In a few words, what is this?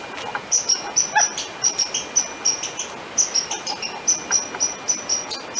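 squirrel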